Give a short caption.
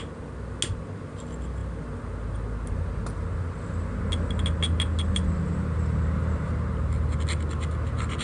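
A stone abrader scraped along the edge of a dark knapped stone biface.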